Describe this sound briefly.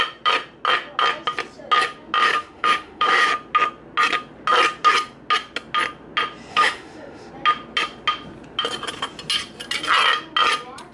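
Metal spoon scraping and knocking against the inside of a papaya-salad mortar, scooping out the salad.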